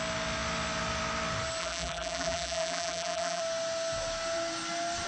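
Vacuum cleaner running with its hose held up at a ceiling opening to suck up the dust of the air-conditioner installation, a steady rushing noise with a single steady whine. Near the end the whine starts to drop in pitch as the motor winds down.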